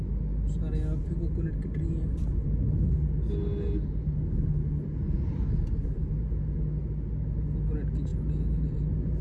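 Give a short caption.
Steady low rumble of a car driving, engine and road noise heard from inside the cabin.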